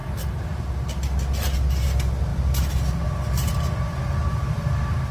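Packing material in a cardboard shipping box rustling and crinkling as it is handled and pulled out, in several short bursts over a steady low hum.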